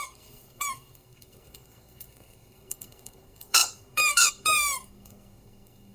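A dog chewing a squeaky toy, the squeaker going off in two runs: four quick squeaks right at the start, one more a moment later, then another three or four about three and a half seconds in. Each squeak drops a little in pitch.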